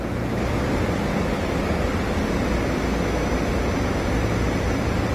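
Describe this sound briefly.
Stationary electric commuter train (SEPTA Silverliner-type multiple-unit cars) idling with a steady mechanical noise.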